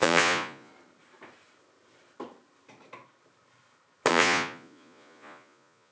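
Nail gun firing twice, about four seconds apart, driving nails into the corner of a glued wooden frame. Each shot is a sharp bang that trails off over about half a second, with light knocks of the frame and tool being handled in between.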